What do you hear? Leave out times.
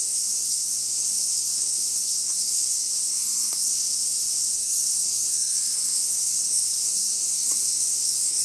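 A chorus of cicadas buzzing, a continuous high-pitched drone that holds steady without a break.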